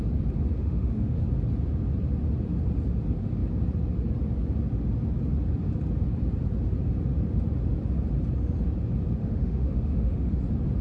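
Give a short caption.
Steady cabin noise inside an Airbus A321neo on final approach: a low rumble of airflow and engines with a faint steady hum.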